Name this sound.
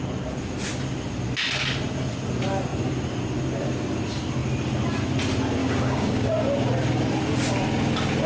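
engine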